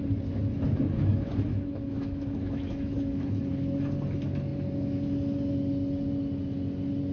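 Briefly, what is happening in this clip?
Kobelco SK330-10 crawler excavator working, heard from the cab: the diesel engine runs steadily under load, with a tone that swells and fades as the boom and bucket move. Occasional knocks of rock in the bucket.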